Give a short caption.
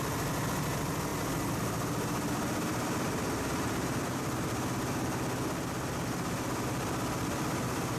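Piper Super Cub's piston engine and propeller droning steadily in flight, heard from inside the cockpit together with a steady rush of wind.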